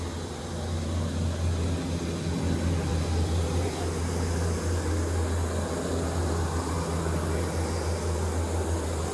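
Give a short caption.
A train running past on the tracks close by.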